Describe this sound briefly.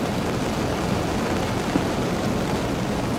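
Steady rain falling on a car, heard from inside the cabin: an even hiss with a few louder single drops.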